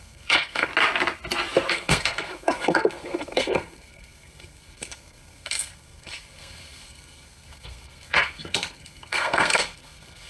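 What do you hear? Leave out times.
Cables and a power adapter brick being gathered up and dragged off a desk: rustling and scraping in irregular bursts, with sharp knocks as plugs and the adapter hit the surface.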